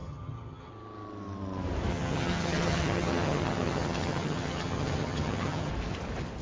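A whine falling in pitch for about two seconds, then loud rushing, splashing water as a person thrashes about in a lake, heaviest about two and a half seconds in.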